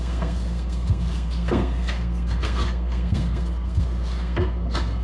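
Paper towel wiping a glass refrigerator shelf, with several light knocks and taps against the shelf scattered through, over a steady low hum.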